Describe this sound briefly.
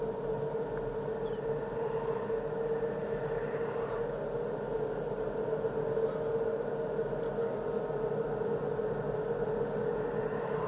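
Car driving along a paved road, heard from inside the cabin: steady road and running noise with a constant hum.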